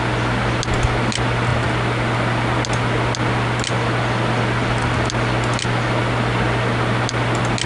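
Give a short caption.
A steady low electrical hum and hiss.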